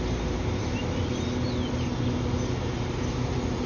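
Steady low hum of a stationary diesel passenger train idling at the platform, with a few short bird chirps over it.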